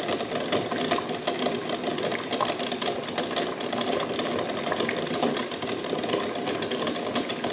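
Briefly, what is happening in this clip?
Water at a rolling boil bubbling in a stainless steel pot, with the eggs jostling and rattling against the pan and each other in a steady clatter of small knocks.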